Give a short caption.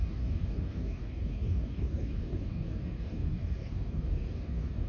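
Steady low rumble of an Airbus A380 cabin on final approach, engine and airflow noise heard from a passenger seat.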